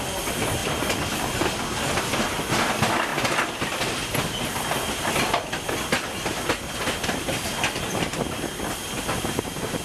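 A 1910-built 2-6-0 steam locomotive running along the line, close up, with wheels clattering irregularly over the rail joints and a hiss of steam beneath it.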